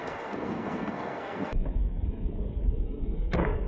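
Outdoor wind noise on the microphone, then, about two seconds in, slowed-down slow-motion audio with a deep rumble and one sharp thud near the end: feet landing a precision jump on a sandstone block.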